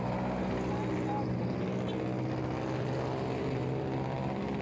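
Motor vehicle engines running close by in city traffic, a steady low drone.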